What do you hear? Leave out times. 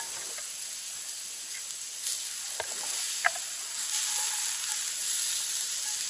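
Sliced onion and chopped red chilli sizzling in a frying pan on a portable gas stove as it is stirred with wooden chopsticks, with a few light clicks from the stirring.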